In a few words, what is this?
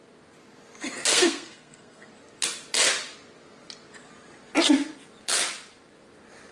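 adhesive tape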